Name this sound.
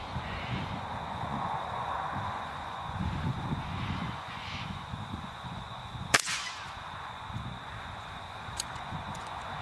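air rifle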